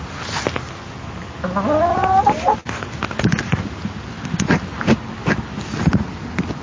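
A hen gives one rising, squawking call about two seconds in. A run of sharp knocks and taps follows, the loudest just after the call.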